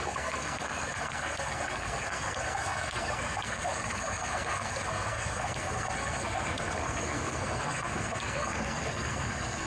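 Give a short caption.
Shallow river running steadily over rocks.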